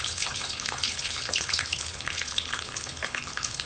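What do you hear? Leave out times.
Breadcrumb-coated chicken cutlets frying in a small pan of hot oil, a dense sizzling crackle of spitting oil.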